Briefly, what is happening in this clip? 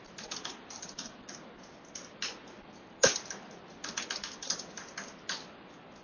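Typing on a computer keyboard: faint, irregular runs of key clicks broken by short pauses, with a few keystrokes louder than the rest.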